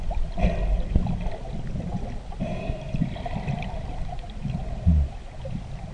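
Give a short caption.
Muffled underwater sound picked up through a diving camera's housing.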